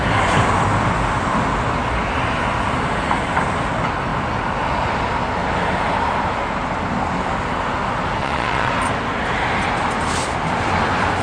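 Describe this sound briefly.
City street traffic.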